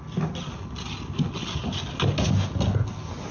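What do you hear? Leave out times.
Kittens scampering and pouncing on a hardwood floor: a scatter of irregular paw patters, scuffles and light knocks as they play.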